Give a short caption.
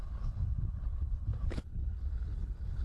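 Wind buffeting a microphone inside a motorcycle helmet while riding, over the Suzuki SVF650 Gladius's 645 cc V-twin engine running beneath.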